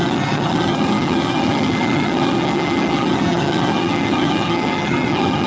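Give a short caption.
Steady rush of air over the canopy of a Schleicher ASW-15b glider in flight, with the audio variometer's tone wavering slowly up and down in pitch as the glider meets lift and sink.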